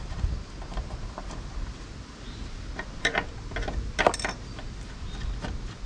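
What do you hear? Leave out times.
Small metal clicks, taps and rattles of Phillips screws being taken out of an antenna bezel on a truck's cowl and handled, with a few louder clicks spread through.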